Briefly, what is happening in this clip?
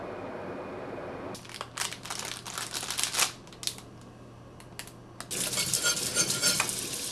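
Kitchen prep sounds.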